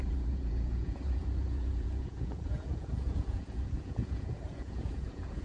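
Low, steady rumble of a car driving slowly, heard from inside the car, with a few irregular knocks in the middle.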